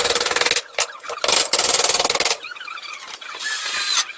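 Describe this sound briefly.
Woodworking noise on pallet wood, in abrupt cuts.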